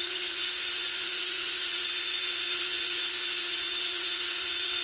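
Cordless drill running wide open at a steady high speed, spinning an engine tappet chucked in it while the tappet is sanded with 80-grit paper held against it. An even, high whine that holds one pitch throughout.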